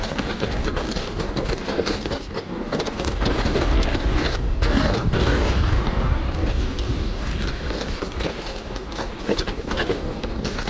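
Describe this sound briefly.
Downhill mountain bike running down a loose dirt trail: tyres crunching over the ground and wind buffeting the microphone with a deep rumble, broken by scattered knocks from bumps.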